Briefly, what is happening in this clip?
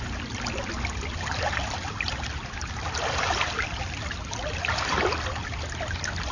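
Shallow stream flowing and babbling over stones, heard through a Samsung Galaxy Note 20 Ultra phone's built-in microphone, with frequent small splashes and a steady low rumble underneath.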